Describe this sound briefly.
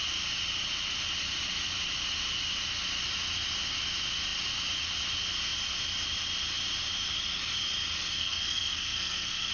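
Handheld gas torch burning with a steady hiss, held on a leaking, water-wet pipe joint to heat it for soldering.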